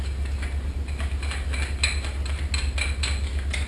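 Light, irregular clicks and small rattles from an Ego 11 paintball marker being handled and turned over in the hands, over a steady low hum.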